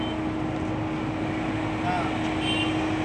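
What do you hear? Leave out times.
Outdoor background of a few indistinct voices over a steady rushing noise and a constant low hum.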